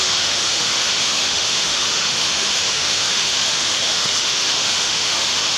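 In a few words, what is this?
rain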